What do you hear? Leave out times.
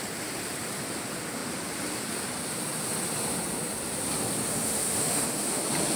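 Ocean surf washing against a rocky shore: a steady rushing that swells and eases slowly.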